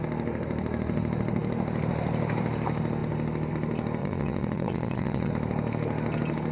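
Fishing boat's engine idling steadily with a low hum, a few faint clicks over it.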